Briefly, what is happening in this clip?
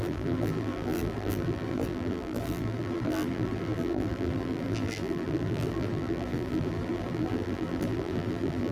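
A few scattered clicks and scrapes of a cleaver and fingers gathering minced garlic on a wooden chopping board and scraping it off the blade into a bowl, over a steady low background rumble.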